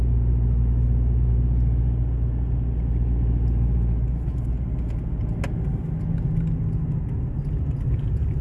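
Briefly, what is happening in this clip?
Car engine and tyre noise heard from inside the cabin while driving.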